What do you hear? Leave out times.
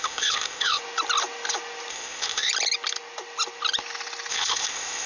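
A plastic palette knife spreading wet flow extender (thinned acrylic paint) over a stretched canvas: a run of short, irregular wet scrapes and squelches, with a faint steady hum underneath.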